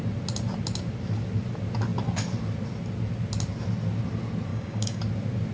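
Computer mouse buttons clicking: about eight sharp clicks, several in quick pairs, as text is selected, copied and pasted through right-click menus. A steady low hum runs underneath.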